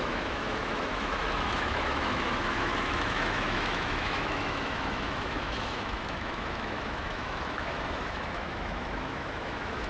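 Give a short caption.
City street traffic: a steady hum of passing road vehicles.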